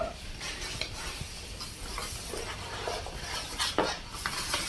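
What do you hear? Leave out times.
A large rolled sheet of chart paper rustling as it is unrolled and smoothed flat on a glass tabletop, with scattered light knocks and taps against the glass.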